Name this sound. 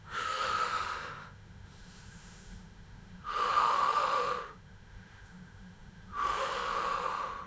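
breathing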